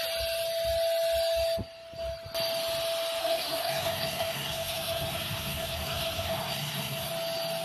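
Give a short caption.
A hand-held electric paint spray gun running steadily, a motor whine with a hiss as it sprays black paint onto cast-iron weight plates.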